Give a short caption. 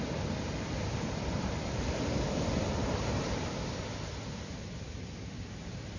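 Ocean surf breaking and washing up a sandy beach.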